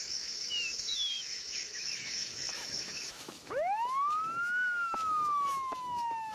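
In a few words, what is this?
siren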